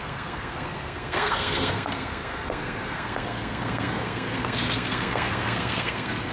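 Road traffic: a car passes over a steady low hum, and faint ticks come about every two-thirds of a second.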